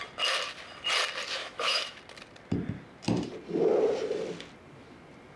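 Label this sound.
fries in bowl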